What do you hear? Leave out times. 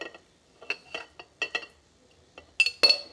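Metal spoon clinking on glass while wet chopped sofrito is spooned from a glass bowl into a glass jar. About a dozen irregular ringing clinks.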